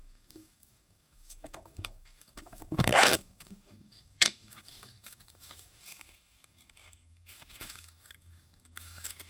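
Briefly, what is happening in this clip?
Bench handling sounds as leather wallets and small parts are shuffled, scraped and set down.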